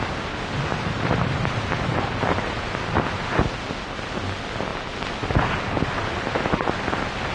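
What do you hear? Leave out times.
Steady hiss of an old 1940s film soundtrack, with scattered faint crackles and small clicks at irregular moments.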